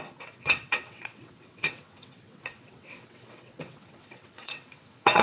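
Kitchen utensils knocking and clinking against a table and a dish: scattered sharp clicks over several seconds, with a louder clatter near the end.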